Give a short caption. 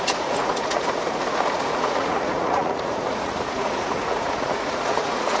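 Steady road and wind noise of a vehicle driving along a forest road, with a few faint clicks.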